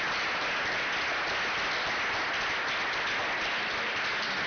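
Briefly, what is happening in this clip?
Audience applauding: dense, even clapping at a steady level throughout.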